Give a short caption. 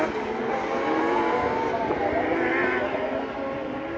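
Several kart-cross buggies with high-revving motorcycle engines racing together.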